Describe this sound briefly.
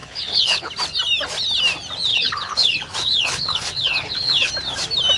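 A flock of chickens calling, with many short, high chirps overlapping throughout and frequent short clicks among them.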